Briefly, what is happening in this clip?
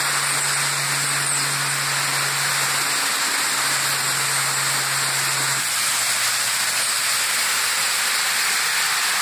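Rainforest mountain stream rushing over rocks in small cascades: a steady, even rush of water.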